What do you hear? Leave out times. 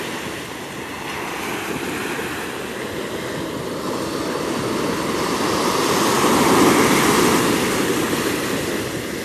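Ocean surf: small waves breaking on a sandy beach and washing up the sand.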